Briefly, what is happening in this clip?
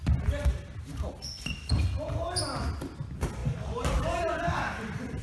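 Foam balls bouncing and thudding on a sports-hall floor as they are thrown and caught, a sharp knock now and then.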